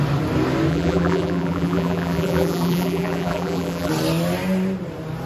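Many banger racing car engines revving hard at once, their overlapping notes rising and falling as the pack accelerates round the bend and past.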